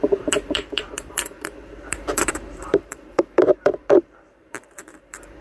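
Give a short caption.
Small hard items, a translucent cup and little figurines, handled and set down on a tabletop.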